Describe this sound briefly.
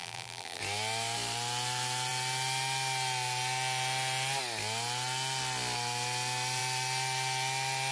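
Stihl 070 two-stroke chainsaw running at high revs as it rips a pine log lengthwise.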